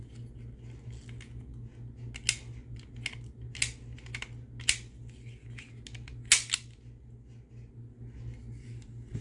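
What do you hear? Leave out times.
Mattel Shootin' Shell Fanner 50 toy cap revolver being cocked and fired over and over, its hammer giving about a dozen sharp snaps in small irregular groups, with light handling noise in between.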